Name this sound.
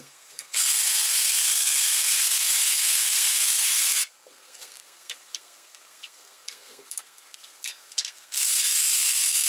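air ratchet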